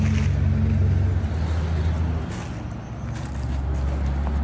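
A motor vehicle's engine running with a low, steady hum, under outdoor noise.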